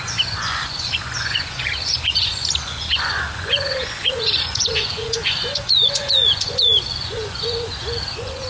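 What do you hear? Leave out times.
Wild birds calling and singing.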